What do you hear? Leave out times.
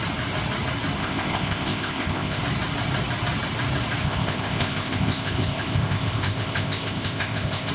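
Homemade magnet-and-crankshaft machine running, driven by a small 12 V DC electric motor: a steady mechanical whir with a fast, even ticking.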